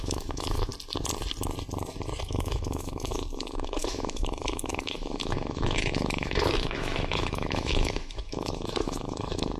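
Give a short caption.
Kitten eating raw meat: a steady low rumbling with many small chewing clicks.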